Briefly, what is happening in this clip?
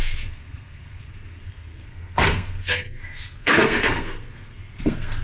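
Handling clatter: welding leads, clamps and tools knocked, rattled and set down on a hard floor, a string of separate knocks with short gaps between them.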